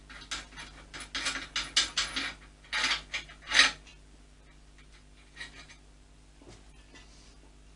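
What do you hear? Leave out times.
A socket ratchet clicking and steel hand tools clinking against motorcycle fasteners. The sound comes in bursts of rapid metallic clicks.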